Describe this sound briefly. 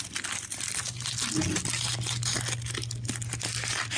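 Foil wrapper of a Kinder Surprise egg being peeled off and crinkled by hand.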